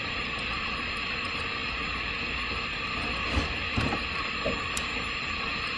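Steady background hiss with a few soft computer keyboard key clicks a little past the middle, as a space and a letter are typed.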